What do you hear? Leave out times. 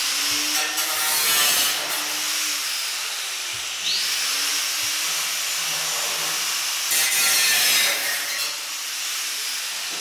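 Angle grinder with a cutting disc cutting through the sheet steel of a Ford F100 cab in several long cuts.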